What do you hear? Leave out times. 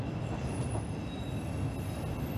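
Chicago Transit Authority 'L' trains running over the steel elevated Loop structure: a steady rumble of wheels on the rails with a low steady tone.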